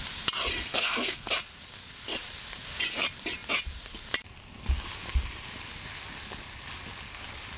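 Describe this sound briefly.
Food frying and sizzling in a pan while it is stirred, with the scrape and knock of a utensil against the pan. It starts quietly with scattered clicks.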